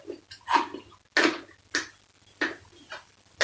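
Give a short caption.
Soft close-up eating sounds.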